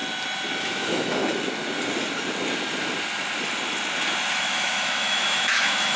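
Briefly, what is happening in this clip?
Case IH Magnum tractors' diesel engines running under load in the field, growing steadily louder as the large tractor pulling a 24-row planter draws near, with a steady high-pitched whine over the engine noise.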